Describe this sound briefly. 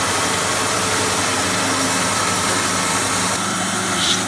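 Wood-Mizer LT40 band sawmill running, a steady low engine hum under the hiss of the band blade cutting along a squared log.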